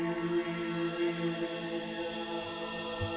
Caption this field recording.
Here is a recording of a voice piece that took place at the Drewelowe Gallery in the Visual Arts Building. This recording was recorded on a Tascam DR-100MKIII